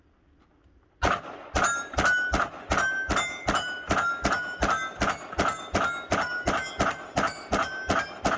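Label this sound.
pistol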